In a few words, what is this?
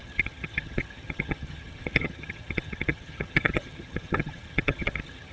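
bicycle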